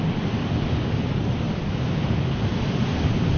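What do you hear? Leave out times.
Steady rushing of sea surf along a rocky shore, mixed with wind buffeting the microphone.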